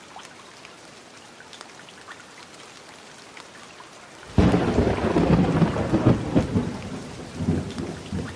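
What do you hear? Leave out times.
Wind buffeting the microphone.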